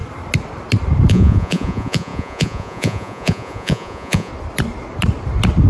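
A tent stake being driven into hard ground with a hand-held rock: about fifteen sharp, evenly spaced strikes, roughly two a second, stopping about five and a half seconds in.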